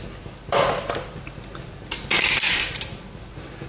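Brief handling sounds of a bowl or utensils on a work surface: a knock about a second in, then a short scraping rustle a couple of seconds later.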